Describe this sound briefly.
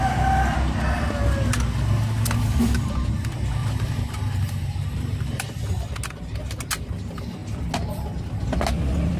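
Metal set-top box casing being handled and fitted back together.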